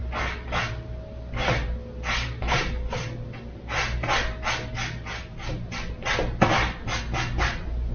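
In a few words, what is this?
paint strokes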